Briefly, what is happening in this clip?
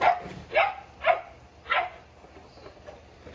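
Boerboel dogs barking at hens in short, sharp barks, about a dozen in three groups.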